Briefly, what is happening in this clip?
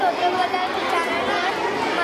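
Several children's voices chattering over one another close to the microphone, a group of schoolgirls talking at once.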